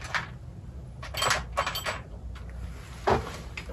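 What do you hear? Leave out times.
Steel backer plate and nuts clinking and clicking against the anchor's bolts as they are fitted by hand.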